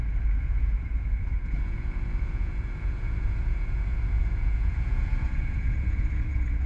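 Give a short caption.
WSK 125 two-stroke single-cylinder motorcycle engine, fitted with a Dellorto PHBG carburettor and CDI ignition, running on the move with heavy wind rumble on the microphone.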